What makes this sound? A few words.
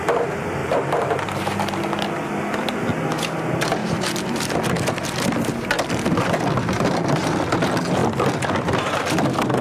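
waste packaging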